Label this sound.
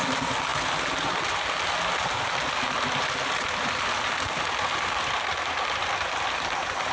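model train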